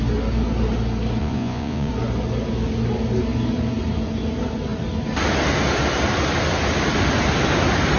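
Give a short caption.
A steady low hum of a few even tones from a shop's refrigerated freezer cases.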